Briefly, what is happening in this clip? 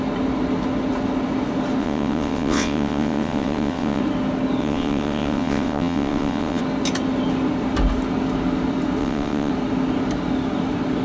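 Steady hum of a Sunhouse induction cooktop running under a stainless steamer pot, with a light hiss. Scattered sharp clinks of metal and ceramic come through as the pot lid and bowls are handled.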